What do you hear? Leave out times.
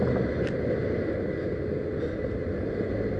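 Steady running noise of the small vehicle carrying the camera as it travels along the street, with wind on the microphone and a faint steady high whine.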